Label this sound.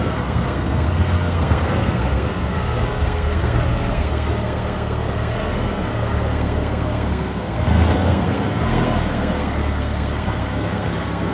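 telehandler engine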